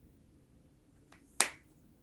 Sound effects > Objects / House appliances
OBJWrite-Samsung Galaxy Smartphone Dry Erase Marker, Cap Top, Open, Close Nicholas Judy TDC
A dry erase marker cap top opening and closing.